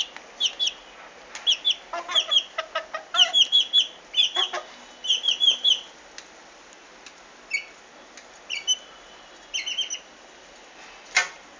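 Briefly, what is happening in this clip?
Young chickens peeping over and over in short, high calls that come in quick runs, with a few short noisy bursts.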